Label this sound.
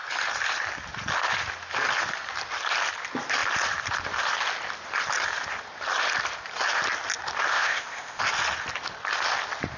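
footsteps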